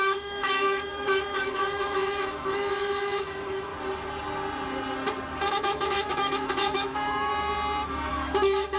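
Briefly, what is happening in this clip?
Lorry air horns sounding, several at once in overlapping chords, with long held notes broken by runs of quick toots.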